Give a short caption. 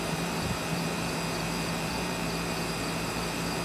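Central air conditioner's outdoor condensing unit running steadily: the fan's rush of air, with a steady low hum and a thin high tone held underneath.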